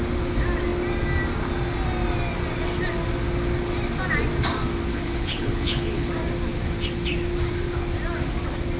Liyu Lake, Shoufeng Township - Footsteps
Footsteps, Tourists, Yacht on the lake, Birdsong, Very hot days